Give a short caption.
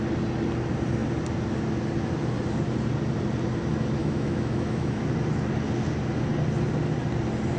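Boeing 787-9 cabin noise on descent: its Rolls-Royce Trent 1000 turbofans running steadily with a constant low hum under the rush of airflow, heard from inside the cabin.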